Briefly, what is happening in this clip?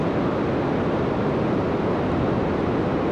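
Rushing, falling water of a waterfall: a steady, even rush of noise with no breaks, its tone growing duller and brighter a few times.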